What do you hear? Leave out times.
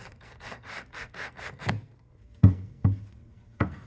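2x4 lumber being handled and fitted into steel connector brackets on a workbench: runs of quick scraping and rubbing strokes.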